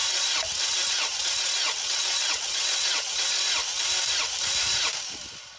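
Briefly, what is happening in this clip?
A Honda H22 2.2-litre DOHC four-cylinder being turned over by its starter motor, without firing, for a compression test on cylinder two. The throttle is held wide open. The cranking is steady and rhythmic.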